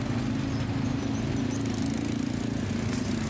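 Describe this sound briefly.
Steady low engine drone of street traffic with motorbikes, with a few faint clicks.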